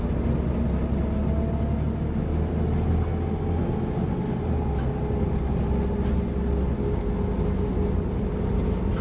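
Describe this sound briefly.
Bus 37026 heard from inside the saloon while under way.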